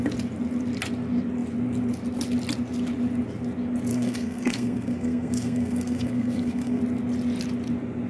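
Water poured from a plastic watering can into a potted plant's soil, with scattered small clicks and crackles as the soil soaks it up. A steady low hum sounds alongside.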